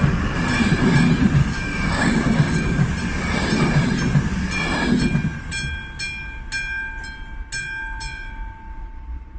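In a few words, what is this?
crossing bell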